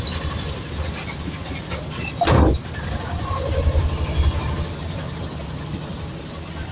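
Steady low rumble of a moving vehicle heard from inside it, with one loud, sharp knock or bang about two seconds in.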